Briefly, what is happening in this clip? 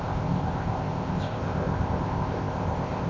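Cabin noise of an SMRT C751B metro train running at speed on elevated track: a steady rumble of wheels on rail with a few light clicks.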